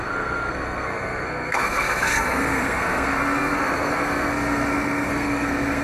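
2015 Jeep Grand Cherokee's 3.6-litre Pentastar V6 started by the key fob's remote start: the starter cranks about one and a half seconds in, the engine catches, and it settles into a steady idle.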